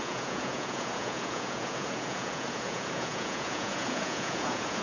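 Mountain stream running over boulders in small cascades: a steady rush of water.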